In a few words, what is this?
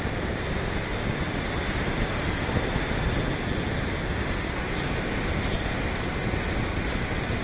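model aircraft motor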